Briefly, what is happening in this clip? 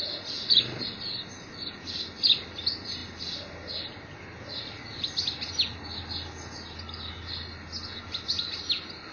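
Small songbirds calling: a steady stream of short, sharp chirps.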